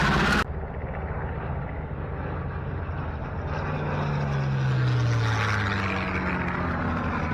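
Piston-engine propeller airplanes flying low past overhead: a loud engine drone whose pitch slides down as each one goes by. The sound changes abruptly twice, about a second in and near the end.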